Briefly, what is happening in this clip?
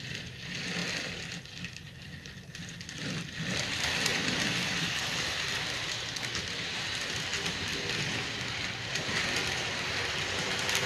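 Model trains running on a layout: a faint rattling hiss of wheels on the track and locomotive motors that fades and returns.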